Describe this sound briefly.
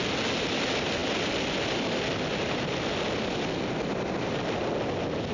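Honda CBR954RR's inline-four engine running hard on track, its note rising and falling faintly under a heavy rush of wind on the microphone.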